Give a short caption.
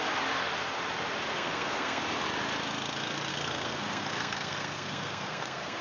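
Road traffic: a motor vehicle's engine running over a steady wash of street noise.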